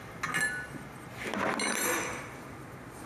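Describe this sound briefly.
Ratchet wrench clicking in several short spells as it turns a brake caliper piston wind-back tool, screwing the rear caliper piston of a 2008 Ford Taurus back into its bore.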